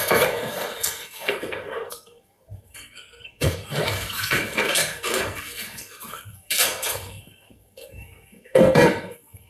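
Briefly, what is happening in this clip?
Water from a kitchen sink tap running in stop-start spells, with dishes and utensils clattering in the sink.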